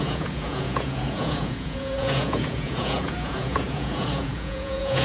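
The engine of a 1919 50-ton railway steam crane running on compressed air instead of steam. Exhaust air comes in puffs of hiss roughly once a second, with light mechanical clicks from the working parts.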